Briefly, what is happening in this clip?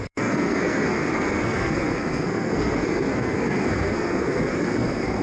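Shallow, rocky stream running.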